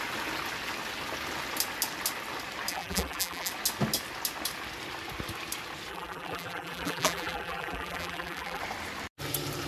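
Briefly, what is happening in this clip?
Hot oil sizzling steadily as fish deep-fries in a frying pan.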